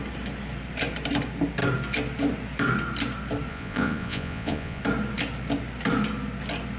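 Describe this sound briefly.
Shop press bearing down through wooden blocks on a bent steel tractor hood under load.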